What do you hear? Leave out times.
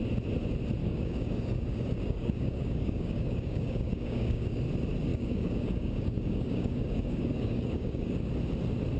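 Yamaha motorcycle engine running at a steady cruising speed, with wind and road noise on the microphone.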